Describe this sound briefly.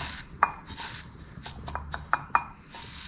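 Breadcrumbs rustling and crunching as egg-coated fish strips are pressed and turned in a bowl of crumbs by hand, with a few sharp clicks against the enamel bowl.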